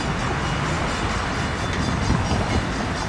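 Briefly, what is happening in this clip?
Wind on the microphone over a low vehicle rumble.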